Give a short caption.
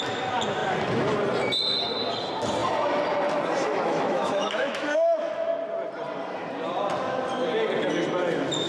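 A handball bouncing and thudding on a wooden sports-hall floor during play, with players calling out to each other, echoing in a large gym hall.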